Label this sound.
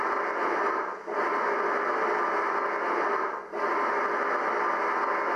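model locomotive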